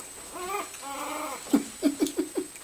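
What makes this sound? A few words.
puppy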